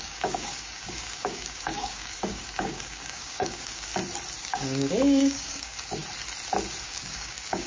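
Diced onion, courgette and chillies frying in oil with a steady sizzle, louder in the first moment, while a wooden spatula stirs them, knocking and scraping on the pan at irregular intervals. A brief rising tone sounds once about four and a half seconds in.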